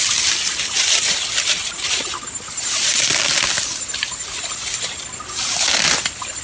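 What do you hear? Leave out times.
Splashing and squelching in shallow muddy water as hands work through the mud, with grass and rice stalks rustling.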